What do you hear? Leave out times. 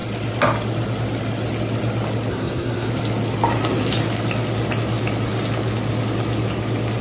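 Sliced onions sizzling in hot oil in a stainless steel pot.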